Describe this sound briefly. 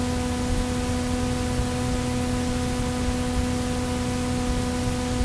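Blank stretch of a cassette tape played back.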